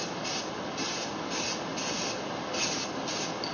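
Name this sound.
spray can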